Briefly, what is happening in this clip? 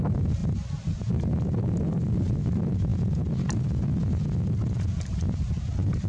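Wind buffeting the microphone.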